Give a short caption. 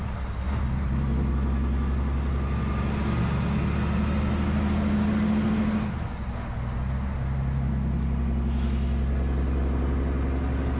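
Heavy truck's diesel engine pulling away from a stop and shifting up through the gears of an 18-speed Roadranger manual gearbox. The revs climb in each gear and drop briefly at each of several shifts, with a high whine that rises along with them.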